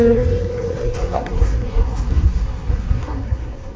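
The last note of the gamelan rings and dies away in the first second. It is followed by low murmured voices and scattered light knocks and clicks that slowly fade.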